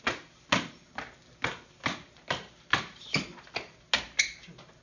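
Footsteps on a hard floor: one person walking briskly away, a little over two steps a second.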